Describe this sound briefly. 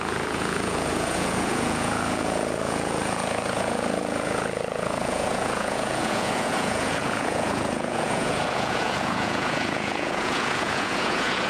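Airbus EC135 rescue helicopter's turbines and rotors running at takeoff power as it lifts off from a field, hovers and climbs away, steady and loud throughout.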